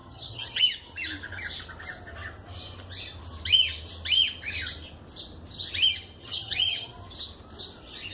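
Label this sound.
bird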